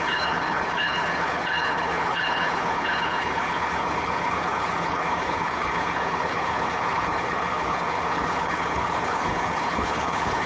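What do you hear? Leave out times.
NJ Transit push-pull train of multilevel coaches pulling out and rolling past, a steady rumble of wheels on rail.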